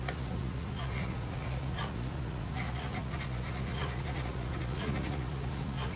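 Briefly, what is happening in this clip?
Ink pen nib scratching across paper in a series of short, loose strokes, over a steady low hum.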